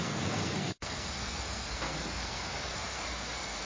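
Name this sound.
water cannon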